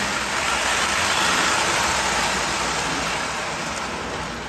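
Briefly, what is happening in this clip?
Marx 1829 plastic Hudson steam locomotive and its passenger cars running laps on three-rail tinplate track, a steady motor-and-wheel rumble.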